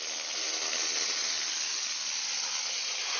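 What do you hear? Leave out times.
High-pressure washer spraying moss off roof tiles: a loud, steady hiss of the water jet over the pump motor's steady hum.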